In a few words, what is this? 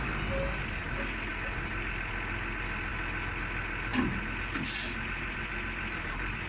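forklift engine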